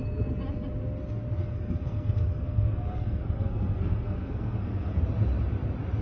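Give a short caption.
Inside a tram riding along a city street: a steady low rumble of wheels and running gear that grows louder, with the traction motor's whine rising in pitch as it picks up speed.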